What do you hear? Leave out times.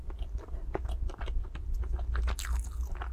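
Close-miked eating: biting and chewing food, with many irregular crunches and wet mouth clicks over a steady low hum.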